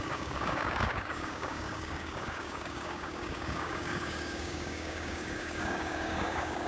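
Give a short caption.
Yamaha dirt bike engine running steadily while being ridden, its pitch shifting up and down a few times.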